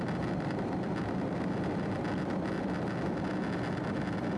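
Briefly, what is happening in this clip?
Inside the cabin of an Airbus A330-300 taking off: its Rolls-Royce Trent 700 engines at takeoff thrust give a steady rushing noise through liftoff and the initial climb.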